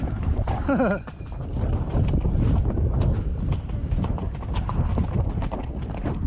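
Horse's hooves striking rocky dirt trail in an irregular run of clops as it carries a rider uphill, with low rumble from movement and wind on the camera. A brief pitched call cuts in about half a second in.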